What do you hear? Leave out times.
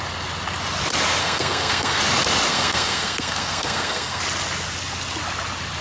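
Machete blade chopping into a green coconut.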